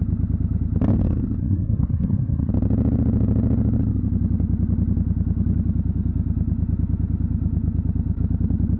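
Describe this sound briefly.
Triumph Scrambler 1200 XC's 1200 cc parallel-twin engine running at low revs at slow riding speed.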